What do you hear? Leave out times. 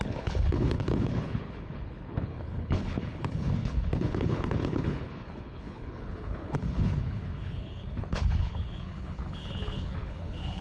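Aerial fireworks shells bursting overhead: a rapid, irregular series of sharp bangs, with low rumbling echoes rolling between them.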